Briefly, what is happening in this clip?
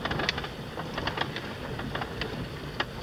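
A car driving on a rough gravel track: tyres crunching over loose stones, with many small knocks and clicks of stones and the car's body rattling over potholes and bumps.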